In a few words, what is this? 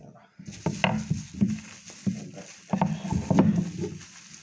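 bubble wrap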